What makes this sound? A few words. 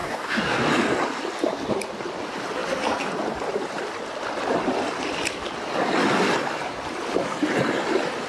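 waves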